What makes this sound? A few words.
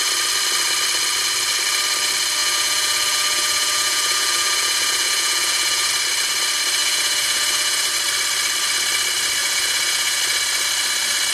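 cine camera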